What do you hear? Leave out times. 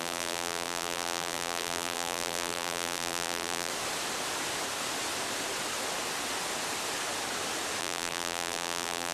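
Steady rushing roar of a mountain waterfall pouring into its pool, an even wash of water noise with no break.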